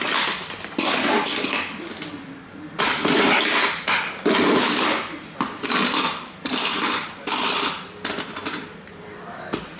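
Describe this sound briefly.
Model toy trains being stomped and crushed under cowboy boots on a hard board: irregular cracks, crunches and scrapes of breaking plastic and metal parts, some single stomps and some longer grinding stretches.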